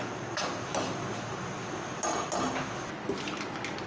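Metal ladle knocking and scraping against a non-stick kadai while stirring, with about five sharp clinks in the first three seconds and only fainter ticks after.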